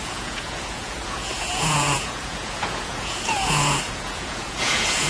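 Domestic cat snoring faintly in its sleep, three snores about a second and a half apart. A sharp click comes near the end.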